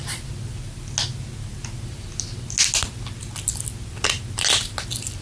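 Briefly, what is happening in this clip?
Capuchin monkey biting and chewing a hard, dry monkey biscuit.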